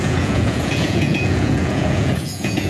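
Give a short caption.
Double-stack intermodal freight train of container well cars rolling past close by: a steady loud rumble of steel wheels on rail.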